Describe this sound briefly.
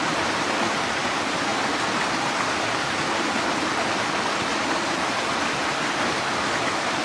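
Small forest stream splashing down a short cascade over rocks, a steady, even rush of water.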